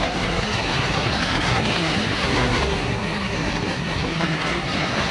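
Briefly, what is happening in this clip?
Maruti cars circling the vertical wooden plank wall of a well-of-death pit: engines running and tyres rumbling over the planks in a continuous loud din.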